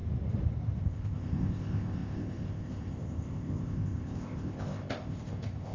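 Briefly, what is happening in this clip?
Freight train of steel-laden flat wagons rolling past close by: a steady low rumble of wheels on rail, with irregular clanks and clicks from the wagons.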